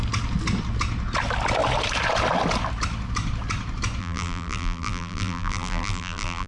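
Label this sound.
clicking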